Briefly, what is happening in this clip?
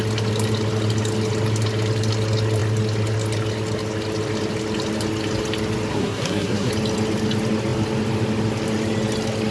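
Water sloshing and trickling as a piece of ginger root is rubbed and rinsed by hand in a bucket of water, over a steady low hum.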